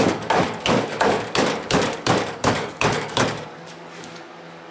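Hand hammer striking metal in quick, even blows, about three a second and about ten in all, stopping a little past halfway. It is driving on a rust-seized parking-brake part held in a bench vise.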